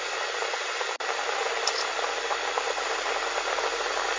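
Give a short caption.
A pot of kimchi stew at a hard boil: steady bubbling and hiss. The sound shifts a little at a few edit cuts.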